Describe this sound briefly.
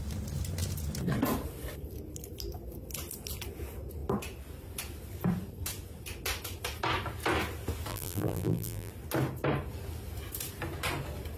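A glass baking dish handled and set down on a wooden board.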